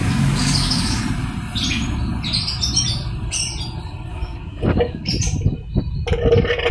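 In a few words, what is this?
bird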